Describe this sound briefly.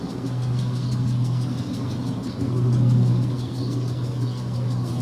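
Pond-side park ambience.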